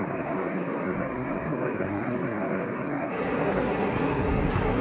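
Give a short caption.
Steady, even roar of city street traffic noise.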